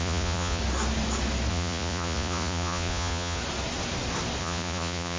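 Mechanical pencil scratching across paper in many short, irregular sketching strokes.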